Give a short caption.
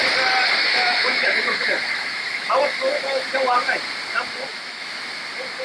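Very heavy tropical rain pouring down, a dense steady hiss of rain on the ground and roofs; the speaker calls it one of the heaviest rains he has ever heard.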